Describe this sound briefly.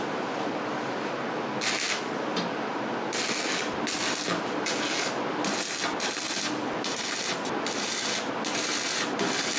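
Stick arc welding tacking a steel hinge plate onto a steel tank.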